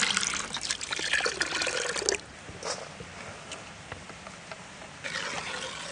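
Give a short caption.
Water poured from a drinking glass into a metal pot of sugar, glassful after glassful. Several splashing gushes come with short breaks between them as the glass is refilled.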